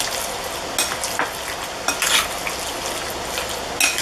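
Metal spoon stirring a wet mince of raw chicken, garlic and seasoning in a glass bowl: a steady wet crackle, with sharp clinks of the spoon against the bowl about four times.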